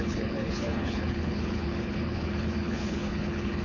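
Optare Solo M880 bus engine running, heard from inside the passenger saloon as a steady low drone with a constant hum.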